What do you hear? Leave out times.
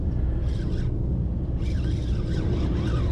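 Steady low drone of a party boat's engine running.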